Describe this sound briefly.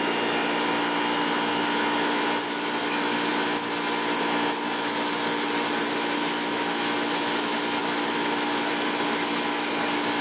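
Compressed-air paint spray gun hissing as it lays down a first coat of paint.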